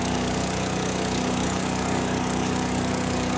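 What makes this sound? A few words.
chipper vac engine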